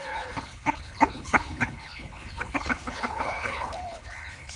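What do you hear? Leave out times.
A hen clucking.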